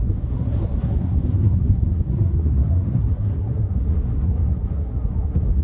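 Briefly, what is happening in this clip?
Wind blowing in gusts.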